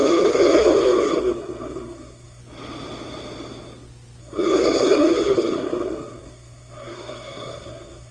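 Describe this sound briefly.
A woman's slow, deep yoga breathing while she holds a pose.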